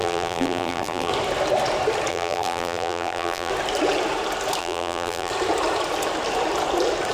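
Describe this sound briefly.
Steady rushing of running water, like a stream, with small splashes scattered through it.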